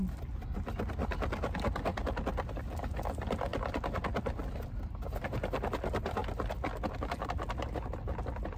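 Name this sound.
plastic container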